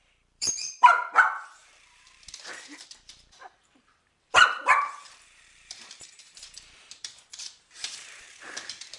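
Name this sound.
dog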